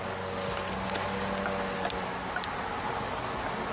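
Steady buzzing hum of a honey bee colony on an open hive frame, with a few faint clicks.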